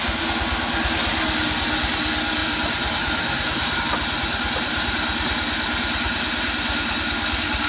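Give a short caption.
Vertical band saw running steadily while mahogany boards are fed through it and cut, a continuous machine sound with a steady whine and hiss and no pauses.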